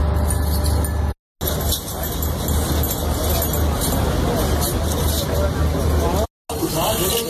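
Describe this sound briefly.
A machine running with a steady, loud low hum and a stack of steady tones, under people's voices.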